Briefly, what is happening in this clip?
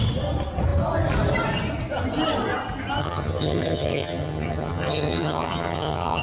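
Indoor futsal game on a wooden sports-hall floor: repeated knocks of the ball being kicked and bouncing, with players shouting, all echoing in the large hall.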